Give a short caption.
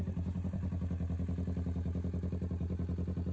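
2020 Kawasaki Z650's parallel-twin engine through a Hindle aftermarket exhaust, starting cold and idling.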